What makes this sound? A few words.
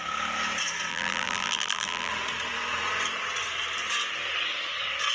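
brush cutter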